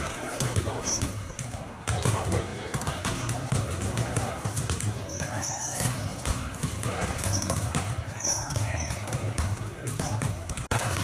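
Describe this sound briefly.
Several basketballs being dribbled on a hardwood gym floor, the bounces overlapping in a dense, irregular stream.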